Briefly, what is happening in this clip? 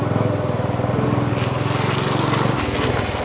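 Small step-through motorcycle's engine pulling away.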